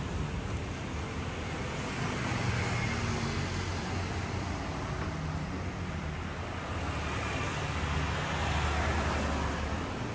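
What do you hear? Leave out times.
Steady low rumble with a hiss above it: continuous background noise, without distinct knocks or voices.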